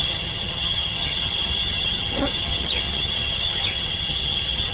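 A steady, high-pitched insect drone with repeated trains of rapid chirping pulses from other insects, and a few short falling bird chirps. Two soft clicks come through, one just after the start and one about halfway.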